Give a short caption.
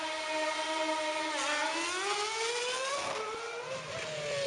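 2013 Formula 1 cars' 2.4-litre V8 engines running at high revs as they pass one after another: notes climbing through quick upshifts, pitch falling away as each car goes by, and long steady high notes held at constant revs.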